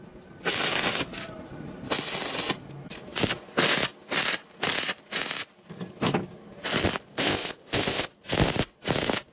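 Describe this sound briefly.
Stick welding on steel plate in short pulses.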